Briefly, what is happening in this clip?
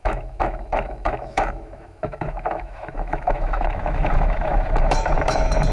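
Bicycle rolling along a gravel track: tyres crunching over loose stones and the bike rattling as it jolts over bumps.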